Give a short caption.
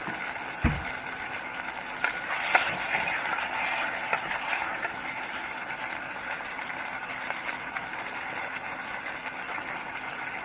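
Pot of cabbage, tomato and sardines sizzling on the stove.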